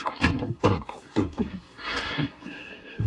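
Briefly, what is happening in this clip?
Knocks and clatter of wooden cabin lockers and fittings being handled, with a high whine coming and going between the knocks.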